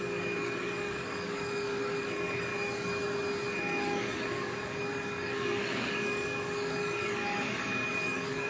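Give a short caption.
Upright vacuum cleaner running with a steady motor whine as it is pushed back and forth over carpet.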